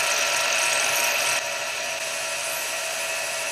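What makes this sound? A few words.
milling machine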